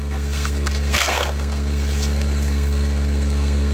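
12V vibrating motor on a homemade bucket classifier humming steadily. A shovel scrapes and crunches into gravel and dirt about half a second in and again, louder, just over a second in.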